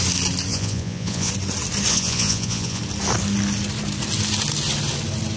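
Bidara seedlings being pulled up by hand from soil and dry leaf litter: rustling and crackling of leaves and stems, with a couple of small snaps. A faint steady low hum sits underneath.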